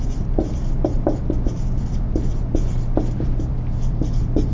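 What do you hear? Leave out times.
Handwriting: a run of short, irregular scratching strokes and taps, over a steady low hum.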